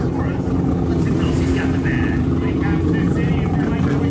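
Freestyle jet ski's engine running steadily as the rider spins it through the water.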